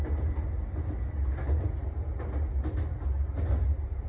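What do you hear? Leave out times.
Nagara River Railway diesel railcar running along the track.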